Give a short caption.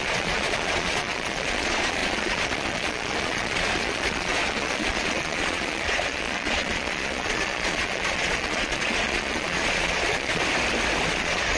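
Steady rain falling on the open water of a lake, an even hiss of countless drops.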